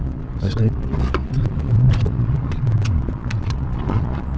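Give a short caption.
Clicks, knocks and small rattles of parts and tools being handled while an outboard engine's fuel tank is worked loose, over a steady low hum.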